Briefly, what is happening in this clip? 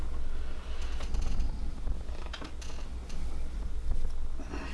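Wooden transfer board being handled and set down.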